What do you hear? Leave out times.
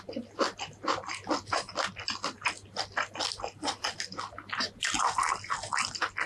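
A person chewing close to the microphone, eating fried fish with rice and raw greens by hand: a steady run of short, crisp crunches and bites with wetter chewing in between.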